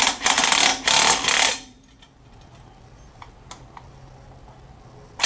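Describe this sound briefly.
Cordless power driver running 10 mm bolts in.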